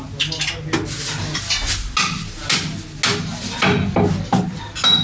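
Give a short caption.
Butcher's meat cleaver chopping meat on a wooden chopping block.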